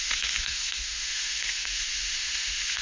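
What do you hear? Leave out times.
Waterfall water splashing onto the camera: a steady hiss full of sharp droplet taps and crackles.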